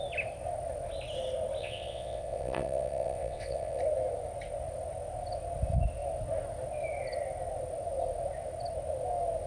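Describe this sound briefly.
Riverside ambience: small birds chirping now and then over a steady drone.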